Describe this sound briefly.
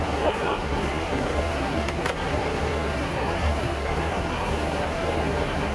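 Steady flight-deck noise of a Boeing 777-300ER in flight on approach.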